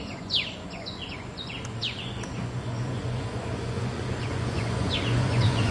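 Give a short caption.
1976 Volkswagen Type 2 (T2) van's air-cooled flat-four engine running as the van drives up and passes by.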